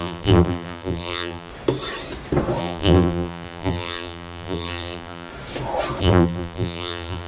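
A Washita (Arkansas novaculite) whetstone and the steel edge of a Kizlyar hatchet rasping against each other in about a dozen uneven sharpening strokes, a few of them louder. The coarse stone is biting into the steel.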